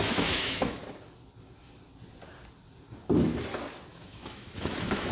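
Styrofoam packing tray scraping against the cardboard box as it is lifted out, then a single thump about three seconds in. Light rustling of the foam-sheet wrap around the monitor follows near the end.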